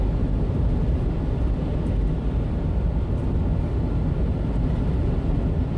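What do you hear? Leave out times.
Steady low road and engine rumble inside the cab of a 1-ton refrigerated box truck driving at highway speed.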